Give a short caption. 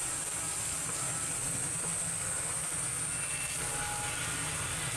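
Gram-flour-coated potato slices shallow-frying in oil on a low flame: a steady, soft sizzle with a few small crackles, over a low hum.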